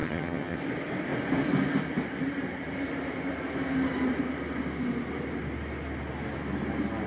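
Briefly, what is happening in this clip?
Metro-North Shoreliner commuter train arriving at a platform, its wheels and brakes squealing unevenly as it slows.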